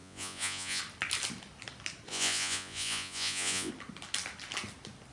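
Small foil blind-bag packet crinkling in repeated bursts, starting about half a second in, as fingers twist and tug at it trying to tear it open.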